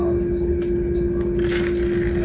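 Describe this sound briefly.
A steady hum holding one pitch throughout, with faint rustling and light taps as a flour tortilla is pressed onto a quesadilla maker and shredded cheese is sprinkled over it.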